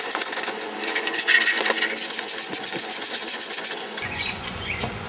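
Socket ratchet clicking rapidly as the brake caliper bolts are run in, stopping about four seconds in.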